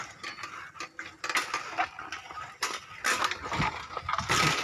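Old steel roadster bicycle rattling and clicking during a hard-pedalled wheelie attempt, with a loud metallic clatter about four and a half seconds in.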